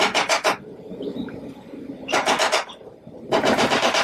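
Hand rasp shaping a new block of wood: three bursts of fast, chattering scrapes, one at the start, one in the middle and one near the end.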